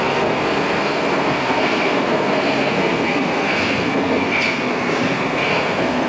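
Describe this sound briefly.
Steady interior running noise of a Moscow metro 81-760/761 'Oka' train moving through a tunnel, heard from inside the car: an even rumble of wheels on rail and running gear.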